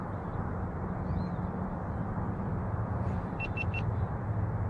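Small gasoline outboard motor running at a steady speed, pushing the boat along, its chewed spark plug wire freshly repaired. Three short high beeps sound near the end.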